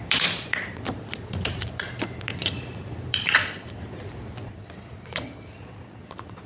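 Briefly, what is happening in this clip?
Hands handling small plastic slime containers and the slime inside: scattered sharp plastic clicks and crackles as lids are worked and containers tipped, with sticky squishes and pops from the slime.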